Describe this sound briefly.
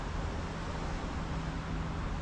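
Steady city road traffic noise.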